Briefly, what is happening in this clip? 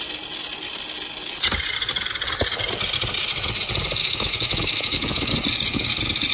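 Battery-powered TOMY Trackmaster toy engine running along plastic track: a steady whir of the small motor.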